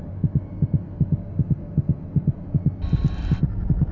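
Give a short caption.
Rapid, regular low thumps like a pounding heartbeat over a steady low hum, a pulsing soundtrack drone.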